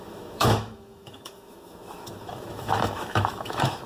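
A utensil stirring macaroni and water in a plastic Rapid Mac microwave cooker, clicking and knocking against the container's sides. There is one sharp knock about half a second in, then a quick run of clicks, several a second, over the last second or so.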